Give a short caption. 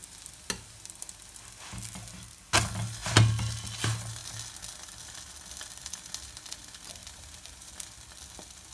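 A vegetable-stuffed msemen flatbread frying on a hot, oiled flat pan, with a steady sizzle and crackle. A few sharp knocks from handling the bread and pan are heard.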